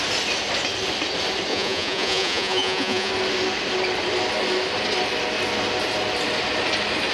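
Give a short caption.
Freight cars of a passing Norfolk Southern train rolling by at close range: covered hoppers, a gondola and a tank car. A steady rumble and rattle of steel wheels on rail runs throughout.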